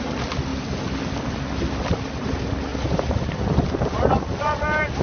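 Wind buffeting the microphone over splashing, churning water as the oars of a four-person sculling boat dip and pull close by, with a low steady hum underneath. A few short pitched calls sound near the end.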